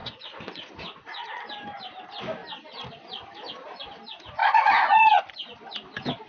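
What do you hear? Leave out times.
Chickens in the background.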